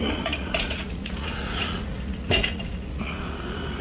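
Stainless steel cocktail shaker and glass being handled: a few faint clinks, then one sharp clink about two and a half seconds in.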